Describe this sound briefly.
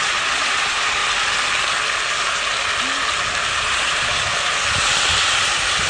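Taro stolons and potato pieces sizzling steadily in hot mustard oil in a metal kadai.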